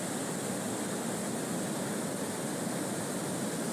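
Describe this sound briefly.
Muddy floodwater pouring over a small weir spillway, a steady loud rush.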